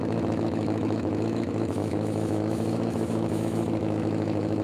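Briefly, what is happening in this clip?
Drag-racing motorcycle engines idling.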